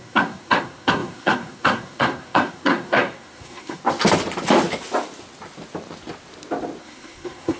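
A run of about ten even knocks, roughly three a second, then a louder, brief scuffle of two cats grappling on the floor, followed by a few softer knocks.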